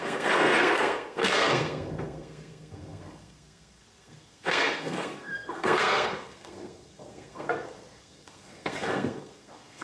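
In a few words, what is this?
metal tubing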